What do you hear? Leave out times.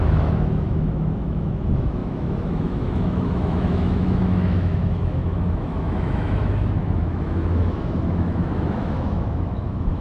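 City road traffic: a continuous stream of vehicles passing, with engine and tyre noise that swells and fades as each goes by.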